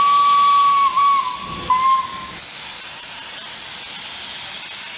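Steam locomotive whistle: a long blast with a brief break in it, then a short blast about two seconds in, over a steady hiss of escaping steam that carries on after the whistle stops.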